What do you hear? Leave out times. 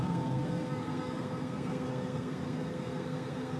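T-1A Jayhawk jet trainer's twin Pratt & Whitney JT15D turbofans at take-off power, heard inside the cockpit through take-off roll and climb: a steady whine over a rushing roar of engine and airflow.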